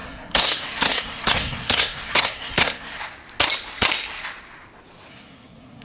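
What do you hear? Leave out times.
Suppressed Cotswold Classic Arms CZ Scorpion .22 LR firing a string of about twenty-five semi-automatic shots, each a sharp crack with a brief ring.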